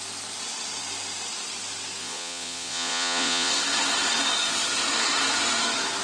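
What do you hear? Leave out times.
Belt grinder running.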